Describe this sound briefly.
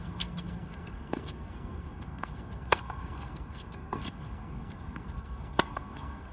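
Tennis rally on a hard court: racket strikes on the ball and ball bounces.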